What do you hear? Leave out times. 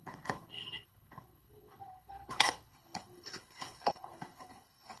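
Cardboard packaging handled and opened: a run of rustles, taps and clicks as the box flaps are pulled apart and the inner tray is slid out.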